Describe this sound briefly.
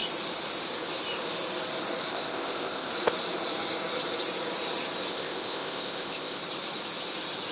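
Insects chirring in a steady high buzz.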